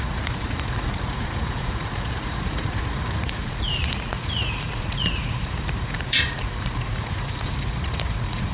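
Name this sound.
boiling stew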